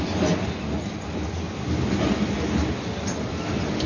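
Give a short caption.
MTR M-Train electric multiple unit running at speed through a tunnel, heard from inside the passenger car: a loud, steady rumble of wheels on rail with a constant high-pitched whine and a few faint clicks.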